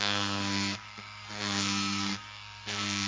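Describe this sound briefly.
Electric leather tattoo machine with a thick liner cartridge buzzing.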